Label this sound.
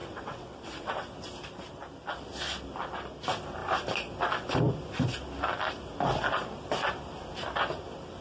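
handling noise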